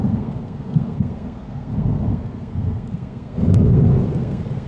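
Rolling thunder rumbling low, with a sharp thunderclap about three and a half seconds in that sets off a louder rumble.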